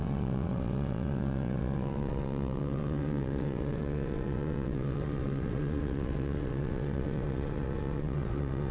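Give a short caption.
Suzuki SV650 race bike's 645 cc V-twin engine running hard at high revs.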